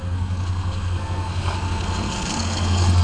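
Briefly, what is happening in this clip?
Three EMD SD40-2 diesel locomotives, turbocharged V16s, passing with a deep steady engine drone, heard from inside a car.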